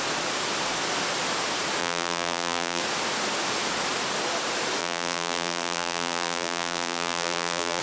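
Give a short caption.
Copperas Falls, a narrow waterfall, pouring into a pool with a steady rush of falling water.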